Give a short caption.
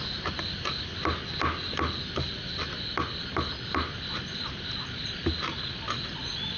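A steel cleaver chopping peeled garlic on a wooden cutting board.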